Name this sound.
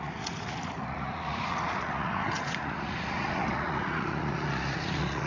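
engine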